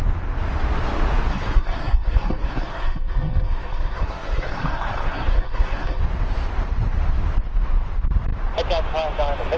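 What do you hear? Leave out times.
Strong wind rumbling on the microphone over the drone of an approaching Airbus A380's four jet engines, with people talking at intervals.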